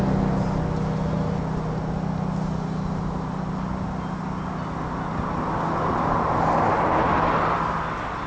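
A motor vehicle passing on a nearby road: a steady engine hum and tyre noise that swell to their loudest about six and a half seconds in, then fade as the hum stops.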